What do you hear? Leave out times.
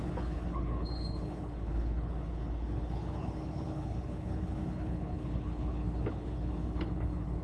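JCB 3DX backhoe loader's diesel engine running steadily under digging load as the backhoe arm works.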